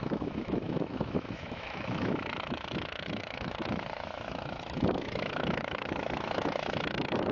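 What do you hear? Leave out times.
Police helicopter flying in from a distance and coming overhead.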